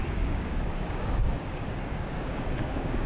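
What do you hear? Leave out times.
Mountain bike riding down a rocky trail: tyres rolling over rock and stones, the bike rattling, with frequent sharp knocks as the wheels strike rocks.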